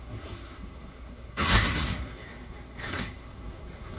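A cat's claws and paws scraping and rustling on the cloth-covered back of a futon as it climbs and walks along it: a louder scuffle just before the middle and a shorter, fainter one about three seconds in.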